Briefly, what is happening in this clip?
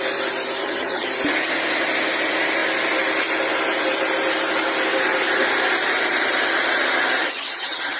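Vertical band saw on a log carriage, driven by a Fuso truck engine, running steadily as it saws a teak log.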